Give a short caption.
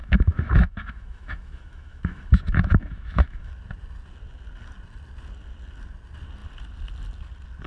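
Inline skate wheels rolling on an asphalt path, a steady low rumble with some wind on the microphone.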